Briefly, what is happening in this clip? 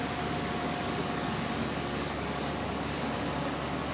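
Lobster boat's engine running steadily underway, mixed with the rush of the wake and wind. A constant low hum sits under the noise.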